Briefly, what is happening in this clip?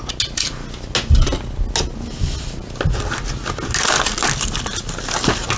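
Plastic shrink-wrap on a sealed box of trading cards being slit and torn off, with crinkling and scattered sharp rips.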